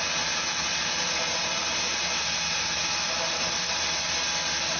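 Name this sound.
hydraulic lift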